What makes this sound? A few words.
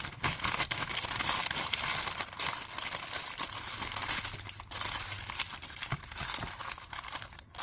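paper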